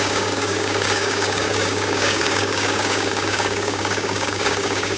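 Pioneer Eco 805 banknote counting machine running a count: its motor hums steadily while the feed rollers riffle a stack of notes through at high speed. The sound cuts off suddenly near the end when the stack has run through.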